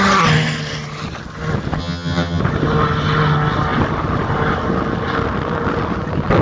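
A Skoda Fabia R5 rally car passes close at speed on a gravel stage, its engine note loud and dropping in pitch as it goes by, with a hiss of flung gravel. After that, a rally car's engine is heard far off and steady. A sudden loud rush of noise starts near the end.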